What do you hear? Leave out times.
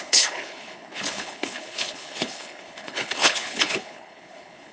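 Paper and thin card rustling and sliding in the hands, with scattered light ticks and taps as a warranty card and leaflets are handled.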